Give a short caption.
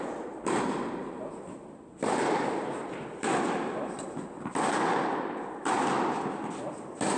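Tennis rally.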